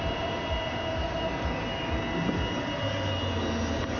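BMW V10 of a Williams FW25 Formula 1 car idling steadily at a standstill: a constant drone with a steady high whine over it.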